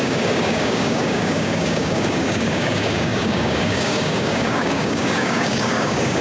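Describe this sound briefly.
Double-stack intermodal container cars of a freight train rolling past.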